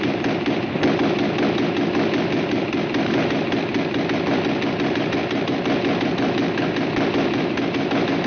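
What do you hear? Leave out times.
Gatling gun firing blanks in a long, continuous burst of rapid shots while its crank is turned.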